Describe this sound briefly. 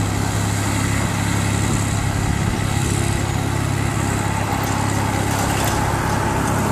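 Cessna U206G Stationair's air-cooled flat-six piston engine and propeller running steadily at low power as the plane taxis.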